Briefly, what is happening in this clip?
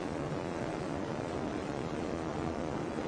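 Veneer splicer machine running steadily, a constant mechanical noise with a steady hum and brief higher-pitched bursts now and then.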